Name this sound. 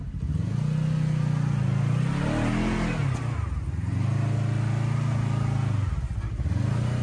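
UTV engine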